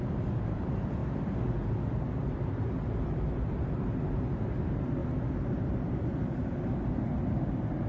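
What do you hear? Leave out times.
Steady low roar inside the passenger cabin of a Boeing 737-800 airliner, even and unbroken throughout.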